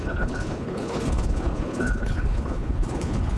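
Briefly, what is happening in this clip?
Tram running on its rails, heard from aboard: a steady rumble that grows louder.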